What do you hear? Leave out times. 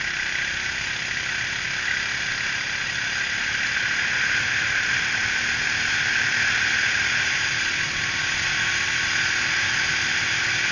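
Racing kart engine running hard under way, recorded from the kart itself with wind on the microphone.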